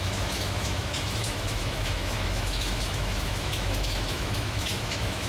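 Rain falling: a steady hiss with scattered crackling drop sounds, over a low steady hum.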